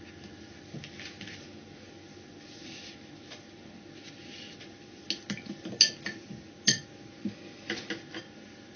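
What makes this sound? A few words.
painting tools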